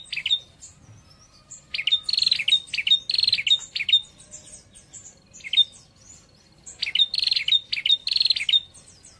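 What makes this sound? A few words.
tailorbird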